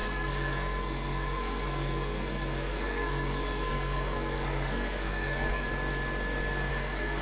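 Wood gasifier generator set running steadily: a low, even machine hum with a faint steady whine above it.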